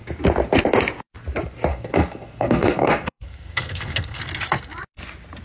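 Plastic lunch containers and packaged snacks being handled: a quick run of clicks and knocks of plastic on plastic, then rustling of packets in a fridge bin, and one more knock near the end.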